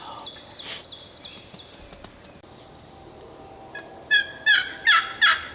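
Turkey calling: a run of five loud, sharp notes in about a second and a half near the end. Fainter, quick high chirping runs from about half a second to one and a half seconds in.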